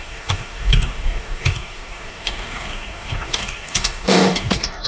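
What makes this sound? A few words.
computer keyboard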